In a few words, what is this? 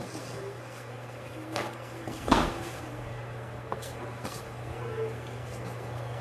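kitchen handling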